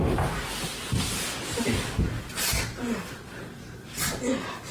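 Breathing and short vocal grunts, mixed with a few dull thumps and rustling movement.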